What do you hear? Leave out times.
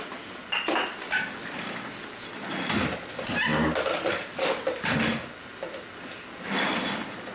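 A baby's short squeals and babbling sounds mixed with repeated sharp knocks and clatter.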